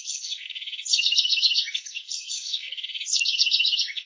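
A songbird singing: high-pitched chirps and two fast trills of rapidly repeated notes, the first about a second in and the second near the end.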